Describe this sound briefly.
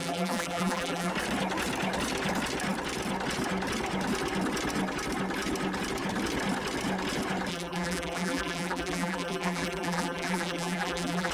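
Vintage twin-cylinder stationary engine running steadily at an even, rapid beat.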